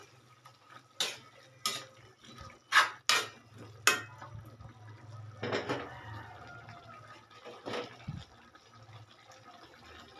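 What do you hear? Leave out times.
A metal spoon scraping the inside of a tin can.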